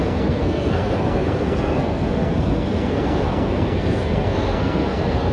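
Steady rumbling background noise of a large convention hall, with no distinct events standing out.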